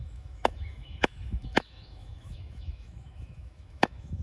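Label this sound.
axe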